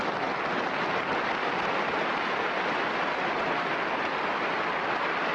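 Large audience applauding steadily, a dense even clatter of many hands clapping.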